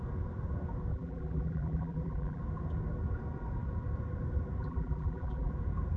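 Steady low rumble of distant city traffic under a faint steady hum, with a few faint short chirps scattered through it.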